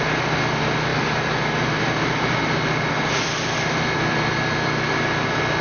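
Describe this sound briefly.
NYC Subway R68-series B train standing at a platform with its equipment humming steadily.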